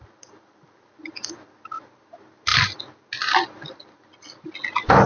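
Packaging of a camera box being opened by hand: scattered clicks and crinkles, with three louder rustles about two and a half, three and four and a half seconds in.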